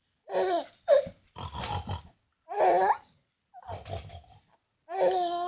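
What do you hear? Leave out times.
A young baby laughing and squealing in short, high, wavering bursts, with brief breathy giggles between them.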